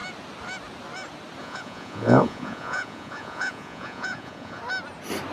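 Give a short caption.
A flock of geese honking, faint.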